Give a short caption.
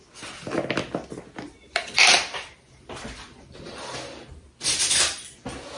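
Kitchen handling clatter as a mayonnaise jar is opened and a spoon is fetched.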